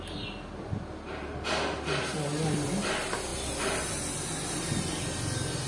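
Hands pulling apart a Honda Dream motorcycle carburetor, with a few light clicks of metal and plastic parts. A steady hiss comes in about halfway through.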